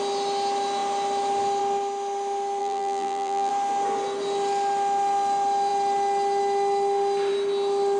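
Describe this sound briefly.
Eight-spindle CNC wood carving router running, its spindles cutting into a wooden board: a steady high whine over the noise of the cutting.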